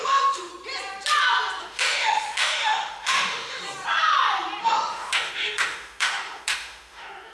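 Several sharp hand claps at uneven intervals, mixed with bursts of a raised, preaching voice.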